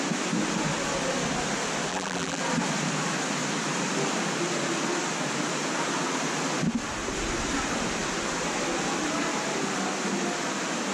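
A steady, even rushing noise, with a short low bump about seven seconds in.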